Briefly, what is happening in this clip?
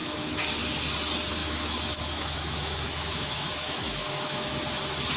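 Steady industrial noise of a chemical plant's process equipment and ventilation: an even hiss with a faint low hum underneath.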